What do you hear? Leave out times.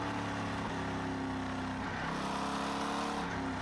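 2002 Corvette C5 Z06's 5.7-litre LS6 V8 driven hard.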